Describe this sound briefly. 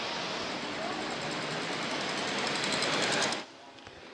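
Steady city street traffic noise with a rushing, wind-like haze, as heard while travelling through town.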